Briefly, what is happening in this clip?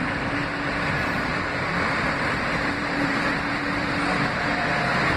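Steady running noise inside an R160A subway car in motion: an even rumble of wheels and car body.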